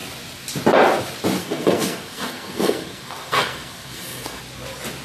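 A plastic container scooping loose potting soil from a box: about five short scraping scoops, the loudest about half a second in.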